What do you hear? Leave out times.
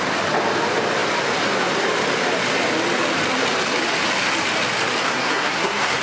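Model IRT Redbird subway train running past on its elevated track: a steady rushing noise of wheels and motor.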